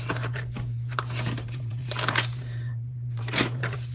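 Paper pages of a Stalogy planner being turned by hand: a string of soft rustles and brushes, the strongest a little before the end, over a steady low hum.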